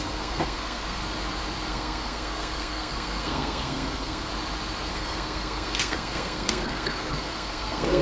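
Afterlight Box ghost-box software putting out steady static hiss, with faint chopped snatches of sound drifting in and a brief sharper hiss about five and a half seconds in.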